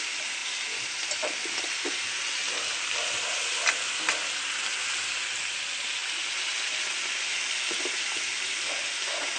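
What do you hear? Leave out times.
Chicken pieces sautéing in oil in a frying pan with onion, ginger and garlic: a steady sizzle, with a few short sharp clicks here and there.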